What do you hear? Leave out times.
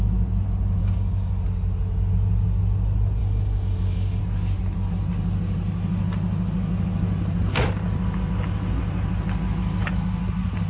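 LS1 V8 crate engine of a 1956 Chevrolet custom truck idling steadily through ceramic-coated headers and a stainless-steel exhaust, a low, even rumble.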